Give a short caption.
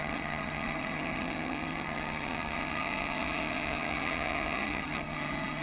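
Formula First race car's air-cooled Volkswagen flat-four engine at racing speed, heard from on board.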